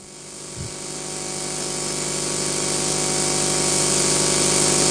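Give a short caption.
Sound-design drone in a film score: a dense buzzing, grinding drone that swells steadily louder and brighter.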